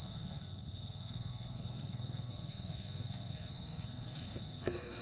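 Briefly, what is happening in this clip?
Steady high-pitched drone of an insect chorus.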